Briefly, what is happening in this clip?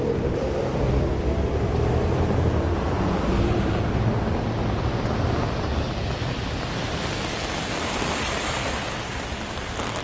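Strong storm wind buffeting a GoPro microphone, a low rumble that surges and eases, over the steady hiss of heavy rain.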